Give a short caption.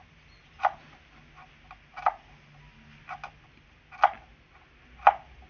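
Knife blade knocking on a wooden cutting board while slicing garlic cloves.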